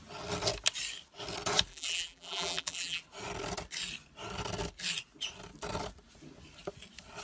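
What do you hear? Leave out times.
Knife blade shaving thin flakes off a bar of soap.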